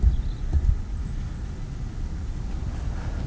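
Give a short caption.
Low, steady rumble of wind and handling on the microphone outdoors.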